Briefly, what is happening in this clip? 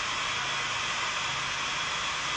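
Steady, even hiss at a constant level.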